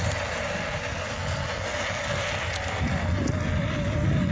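Small electric motor and gearbox of an MN99S 1:12 scale RC crawler whining as it drives, the pitch wavering with the throttle. A low rumble of the tyres over dirt and grass grows louder about three seconds in.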